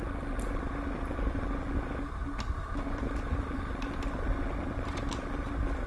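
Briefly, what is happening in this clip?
Scattered clicks and small rattles of a multi-wire cable loom being handled and its plug fitted to a connector on an LCD television's power supply board, over a steady low hum.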